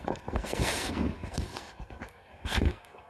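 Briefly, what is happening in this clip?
Rustling and handling noises with a few sharp knocks.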